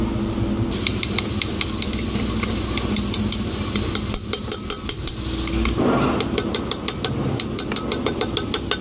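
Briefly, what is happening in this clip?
A hammer tapping the oil seal into a grease-packed truck front wheel hub.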